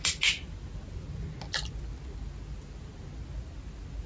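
Screw cap of a small plastic water bottle being twisted open: two sharp clicks in quick succession at the start, then one more click a little under two seconds in, with quiet between.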